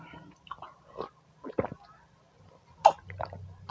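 Close-up mouth sounds of chewing, with soft wet clicks and smacks. About two and a half seconds in come a few sharper clicks as water is gulped from a glass.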